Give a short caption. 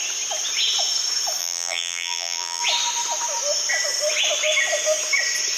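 Tropical forest ambience: a steady high-pitched drone of insects under many repeated chirping and whistling bird calls.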